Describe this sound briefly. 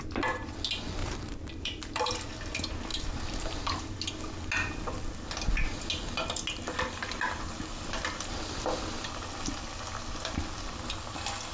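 Gram-flour pakora batter with potato, onion and rocket leaves frying in hot oil in a kadhai: a crackling sizzle.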